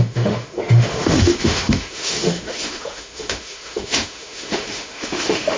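Kittens wrestling and scrambling on cardboard boxes: scuffling with scattered light thumps and taps, and one sharp tap about halfway through.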